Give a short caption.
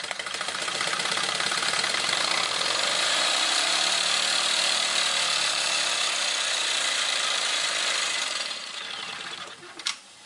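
Wilesco D24 model steam engine running fast with a dense, rapid clatter.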